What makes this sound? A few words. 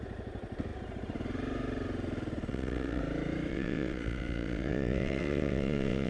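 motorcycle engine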